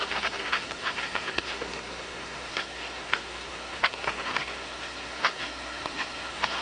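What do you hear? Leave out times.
Pen nib scratching and ticking on paper in short, irregular strokes, over the steady hiss and hum of an old film soundtrack.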